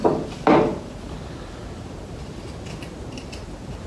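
Two short clacks about half a second apart, of things being set down and handled on the steel top of a table saw, then only faint handling ticks.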